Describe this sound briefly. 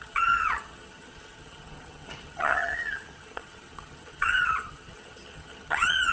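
Very young Scottish Fold–British Shorthair kittens mewing.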